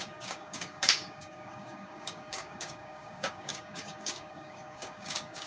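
A deck of tarot cards shuffled by hand: a quiet, irregular run of soft card flicks and clicks, a few a second.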